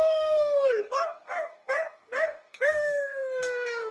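A dog-like howl: one long held note that sags at its end, then four short falling yelps in quick succession, then another long, slowly falling note.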